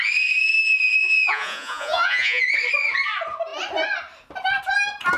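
A young boy's excited scream of delight: one long, high-pitched shriek of about a second and a half, followed by more high squeals, laughter and excited child babble.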